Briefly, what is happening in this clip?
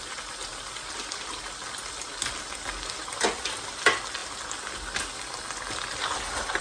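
A pot of stew bubbling at a simmer on the stove, with a few sharp knocks as pieces of fish go in and are stirred with a wooden spoon.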